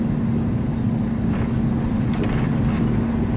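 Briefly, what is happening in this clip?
Car driving on a city road, heard from inside the cabin.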